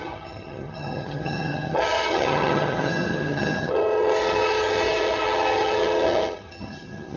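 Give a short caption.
GP10 diesel locomotive's air horn sounding the grade-crossing signal: long, long, short, long, over a low engine rumble.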